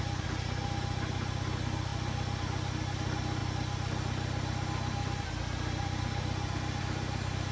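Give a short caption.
International Harvester Cub Lo Boy's small four-cylinder flathead engine idling steadily shortly after a cold start on choke.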